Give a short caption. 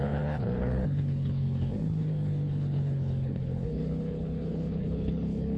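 Ducati Multistrada V4S's V4 engine running through a full Akrapovic exhaust system, accelerating up through the gears with quick upshifts.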